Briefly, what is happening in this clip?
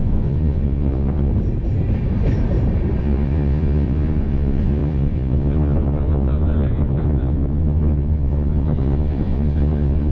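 Moving express train heard from an open coach doorway: steady running noise of the wheels on the rails, with a clickety-clack.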